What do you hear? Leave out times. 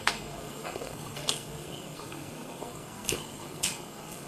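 Close-miked eating sounds: chewing momo and chowmein.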